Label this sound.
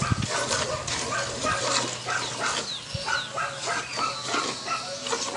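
cow milking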